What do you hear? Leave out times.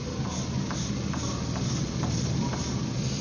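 Pencil sketching on paper: irregular runs of scratchy strokes.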